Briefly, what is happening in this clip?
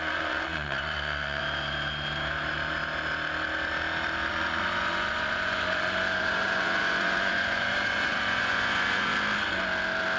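Sports 2000 race car's engine at racing revs, heard onboard.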